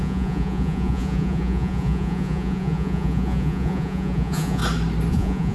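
Café room tone: a steady low hum, with a few faint clicks about four and a half to five and a half seconds in.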